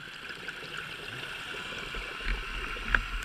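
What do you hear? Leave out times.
Scuba diver's regulator breathing underwater.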